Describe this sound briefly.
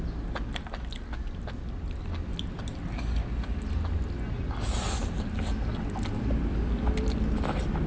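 Close-miked eating of spicy instant noodles: wet mouth and chewing clicks and chopsticks working the noodles.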